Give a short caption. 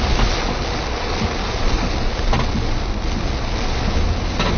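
Heavy wind-driven rain in a severe storm.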